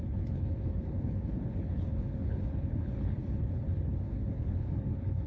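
Jet airliner cabin noise at a window seat over the wing: the loud, steady rumble of the engines and rushing air, with a steady hum running through it.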